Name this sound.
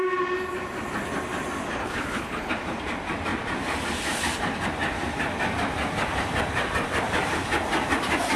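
steam locomotive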